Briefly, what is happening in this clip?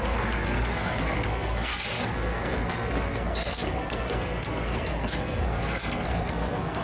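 Toy electric train running on three-rail track: a steady hum and rumble from the locomotive's motor and wheels.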